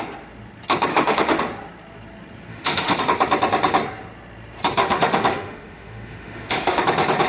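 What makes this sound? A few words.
hydraulic breaker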